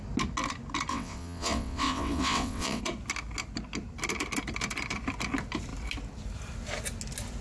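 Irregular sharp metallic clicks and clinks, a dozen or more over about six seconds, from tools and suspension parts being handled during a rear shock absorber install, over a low steady hum.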